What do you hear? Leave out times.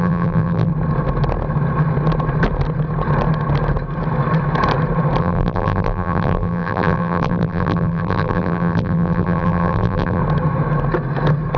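Fat-bike tyre rolling over packed snow, a loud steady hum with frequent clicks and rattles from the bike, picked up by a camera mounted on the fork.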